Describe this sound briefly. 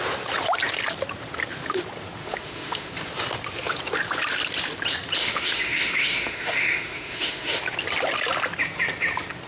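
Fishing tackle being handled as a lure is changed and cast: a run of sharp clicks and rattles.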